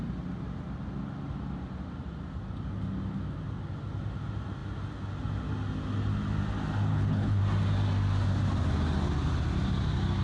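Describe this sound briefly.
Motor vehicle engine running steadily.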